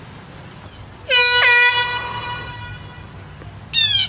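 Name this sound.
air horn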